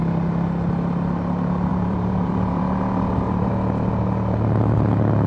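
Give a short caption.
2018 KTM 790 Duke's parallel-twin engine, stock exhaust, heard from the rider's seat while riding, with wind rush.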